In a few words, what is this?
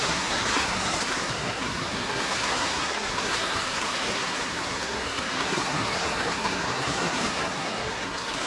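sea waves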